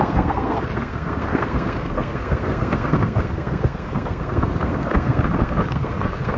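Wind buffeting the microphone over the rumble of a vehicle driving along a highway: a steady, fairly loud noise, heaviest in the low end.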